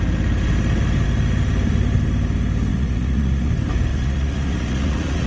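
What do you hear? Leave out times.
A motorcycle's engine runs as it rides through traffic, with steady road and wind noise picked up by its drive recorder.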